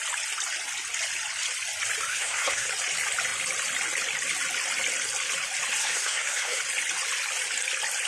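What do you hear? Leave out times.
Water cascading over mountain stones in a steady, even rush.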